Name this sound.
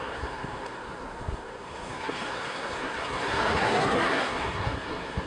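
waves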